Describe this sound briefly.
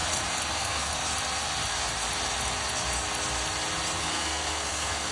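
Packed ice-hockey arena crowd cheering loudly and steadily as the home team scores.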